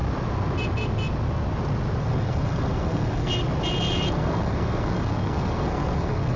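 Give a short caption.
Steady low rumble of a moving motorbike and the wind on it, riding in dense scooter and car traffic.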